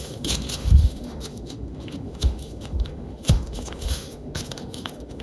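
Origami paper crinkling and rustling as it is folded and creased by hand, in scattered soft crackles.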